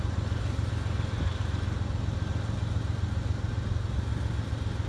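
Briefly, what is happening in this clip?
Diesel freight locomotives running past, with a steady low engine drone that slowly fades as they pull away, mixed with the rumble of rolling freight cars.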